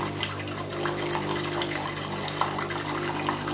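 Philips automatic coffee machine pumping hot water out of its milk-frother nozzle into a glass container: a steady pump hum with water running into the glass. This is the AquaClean filter activation flush.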